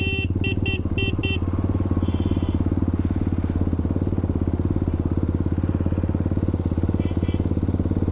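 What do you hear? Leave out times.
KTM RC 390's single-cylinder engine running through a full Akrapovic exhaust while riding, its pitch rising in long sweeps under throttle and dropping back sharply several times. Short bursts of higher-pitched tones cut in over the engine now and then.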